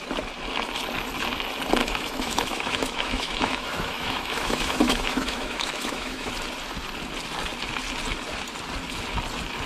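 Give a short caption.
Mountain bike being ridden over a rough trail: a steady rush of noise with frequent short rattles and clicks from the bike.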